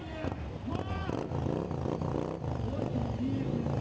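Several motorcycle engines running, with a crowd talking over them.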